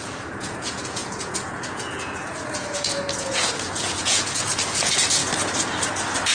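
Claws of Central Asian Shepherd puppies clicking and pattering on paving tiles as they play and walk about, the clicks busier and louder in the second half. A faint falling call sounds partway through.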